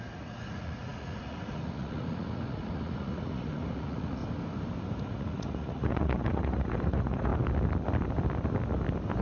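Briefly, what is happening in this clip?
Make-up air unit's blower motor starting and coming up to speed.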